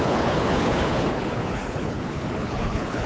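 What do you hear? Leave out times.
Steady wash of surf on the beach, with wind rumbling on the microphone.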